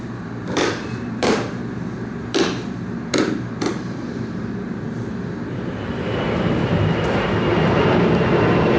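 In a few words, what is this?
hand claps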